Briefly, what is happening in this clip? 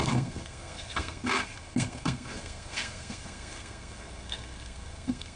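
Car heater blower motor parts handled on a metal workbench.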